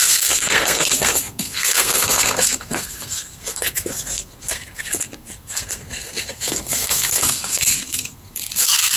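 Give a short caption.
Paper being torn and handled by hand: scattered crackles and rustles.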